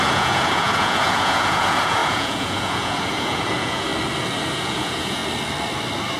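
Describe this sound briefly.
The two Williams FJ44 turbofans of a Cessna Citation M2 business jet climbing away after takeoff: a steady jet rush with a thin high whine.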